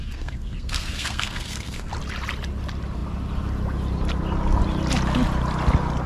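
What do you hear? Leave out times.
Feet wading through shallow floodwater and soft mud, splashing and squelching in bunches of quick strokes, over a steady low rumble.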